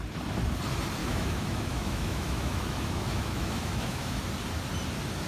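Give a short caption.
Ocean surf breaking and washing in white foam against a rocky shore.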